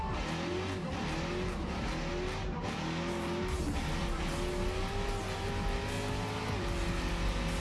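Lifted pickup truck in a truck tug-of-war, its engine held at high revs and its tires spinning and squealing on pavement under the load of the rope, a wavering squeal over a steady engine rumble.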